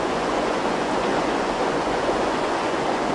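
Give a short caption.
Shallow rocky river running over stones.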